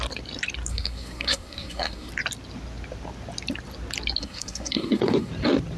Sound effects > Human sounds and actions
Person eating and chewing food